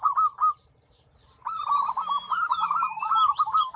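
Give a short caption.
Several zebra doves (perkutut) cooing, their calls overlapping.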